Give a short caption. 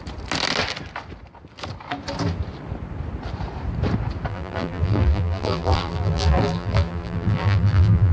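Dead wood cracking and snapping as a pole is levered between two tree trunks and broken by hand, with several sharp cracks.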